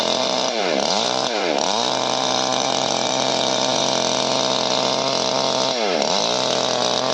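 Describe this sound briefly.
Petrol chainsaw running under load in a cut.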